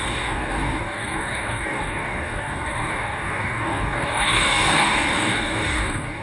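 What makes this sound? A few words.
wind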